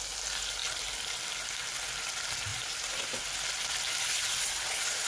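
Marinated chicken breast pieces sizzling in hot oil in a wok as they are stir-fried and turned with a wooden spoon: a steady, faint frying hiss that swells a little in the second half.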